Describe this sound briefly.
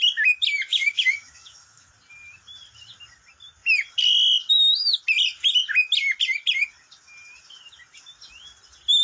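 Oriental magpie-robin (kacer) singing.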